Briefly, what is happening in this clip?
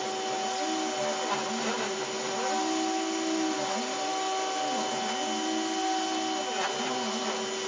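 A rotary-tool spindle on a hobby CNC router runs steadily with a high whine as its bit carves into cardboard. Over it, the machine's stepper motors give tones that glide up and down again and again as the axes speed up and slow down between moves.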